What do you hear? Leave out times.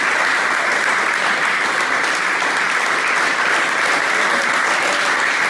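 A group of wrestlers clapping their hands, steady continuous applause that neither builds nor stops.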